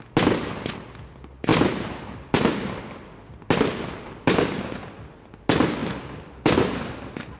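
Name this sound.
fireworks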